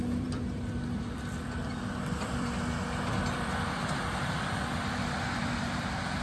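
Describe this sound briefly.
Heavy diesel engines running steadily: a silage truck moving slowly past close by.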